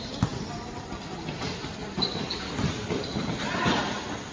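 Basketball game play on a court: a thump about half a second in and two short high squeaks a little past two seconds, over steady background crowd noise.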